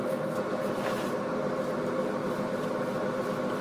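Steady mechanical hum of room background noise, with several held tones, like an air conditioner or fan running. A faint brief rustle about a second in.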